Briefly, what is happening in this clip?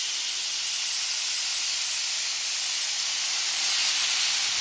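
Steam hissing steadily from LMS Jubilee class 4-6-0 steam locomotive 45596, swelling and easing as the engine stands wreathed in steam.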